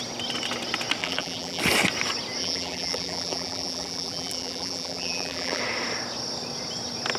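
Steady high-pitched chorus of night insects. A few light clicks come about a second in, and a brief rustle of noise about one and a half seconds in.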